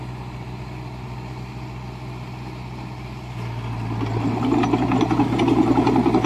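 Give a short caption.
Heavy diesel earthmoving machinery running with a steady low engine drone.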